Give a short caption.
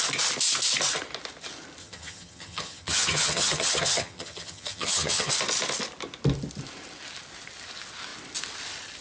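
Bubble wrap crinkling and rustling in three loud bursts as the wet felt piece on its foam template is handled and lifted on it.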